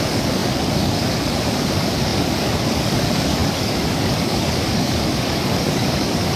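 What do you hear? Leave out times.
Loud, steady rush of white water pouring over rock slabs in a river cascade.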